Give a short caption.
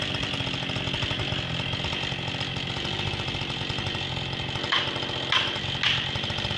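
Chainsaw idling steadily.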